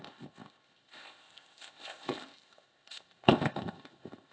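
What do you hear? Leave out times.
Knocks and thumps against a small boat as a freshly caught fish is handled and flaps in the hull.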